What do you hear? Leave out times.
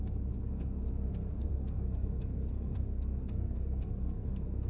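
Car driving slowly, heard from inside the cabin: a steady low rumble of engine and tyres.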